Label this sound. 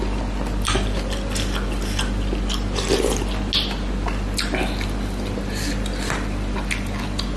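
cutlery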